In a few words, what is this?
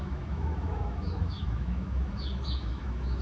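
bird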